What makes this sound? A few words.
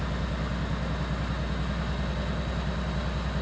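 truck engine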